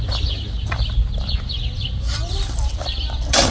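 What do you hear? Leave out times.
Small birds chirping steadily in quick repeated notes.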